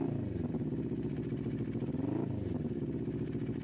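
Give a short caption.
CFMoto 400NK's parallel-twin engine idling through an aftermarket M4 muffler.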